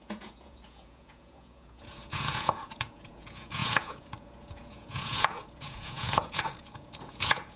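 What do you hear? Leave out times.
Kitchen knife chopping on a wooden cutting board.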